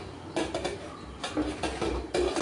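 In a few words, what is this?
spoon and pot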